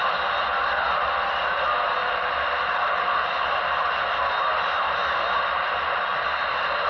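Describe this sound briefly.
CB radio receiver hissing with static over an open channel, a weak, unintelligible voice faintly under the noise.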